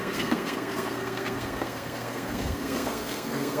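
Steady mains hum and machine noise of laboratory equipment, with a few light knocks and one low thump a little before three seconds in.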